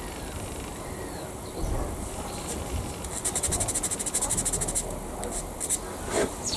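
Plastic model tank gun barrel being sanded by hand to remove its seam line: a quick run of fast, even scratchy strokes lasting under two seconds, then a few light clicks as the part is handled.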